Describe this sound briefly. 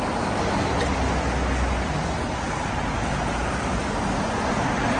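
Steady city street traffic noise.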